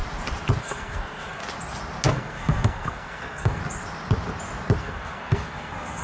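A basketball bouncing on bare dirt ground: a series of dull thuds, the later ones coming at a steady dribbling pace of a little under two a second.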